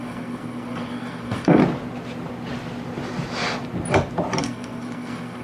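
Tool-handling sounds: one sharp knock about one and a half seconds in, then a few light metallic clicks and clatters as a bar clamp is loosened and an aluminium drill-guide block is lifted off the wooden neck heel, over a faint steady hum.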